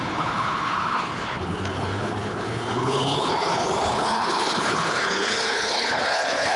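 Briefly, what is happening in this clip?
Several high-performance sports-car engines revving and accelerating away one after another, their notes rising and falling and overlapping.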